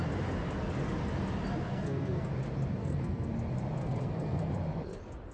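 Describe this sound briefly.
Toronto Rocket subway train running through the station.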